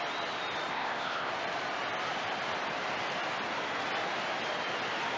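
Large football crowd cheering a home goal, a steady wall of noise from the terraces.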